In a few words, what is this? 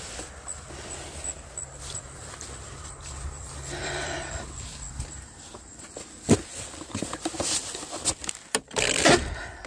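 door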